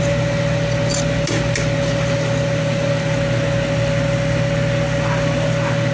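Steady electric hum of a running kitchen appliance, with two sharp clicks of metal tongs against the frying pan about one and a half seconds in.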